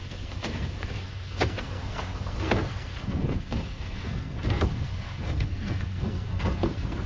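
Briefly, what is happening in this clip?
Racing catamaran underway through choppy water: a steady low wind rumble on the microphone.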